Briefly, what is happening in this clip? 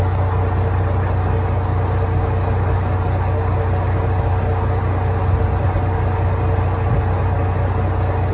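A steady low machine hum with a fainter steady whine above it, unchanging throughout.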